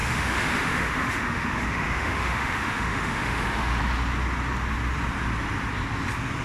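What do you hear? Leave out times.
Steady road traffic noise from cars on the road.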